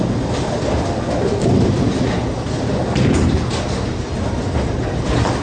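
Bowling alley din: a steady low rumble of balls rolling and pinsetter machinery, broken by loud sudden crashes and clatter about one and a half seconds in and again about three seconds in, with a sharper knock just before the end.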